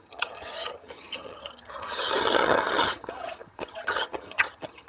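Close-up eating sounds: a loud slurp of ramyeon noodles lasting about a second, two seconds in, then chewing, a sip of broth and small sharp clicks of the mouth and chopsticks.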